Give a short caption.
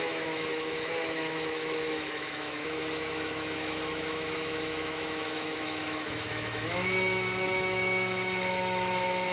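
Countertop electric blender motor running steadily as it blends a liquid sauce.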